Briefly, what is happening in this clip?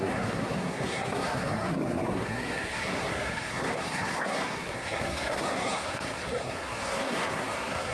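Small waves breaking and washing up a sand and pebble shore, mixed with wind on the microphone.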